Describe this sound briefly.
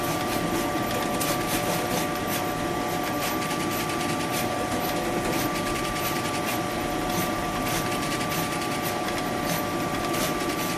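Hanwha DECAN F2 SMT pick-and-place machine running: a steady machine hum with a couple of held whining tones, and rapid sharp clicks from the moving placement head.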